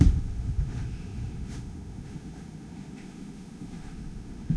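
Footsteps down a few steps inside an RV, with the low rumble of a hand-held camera being carried and a few soft thuds.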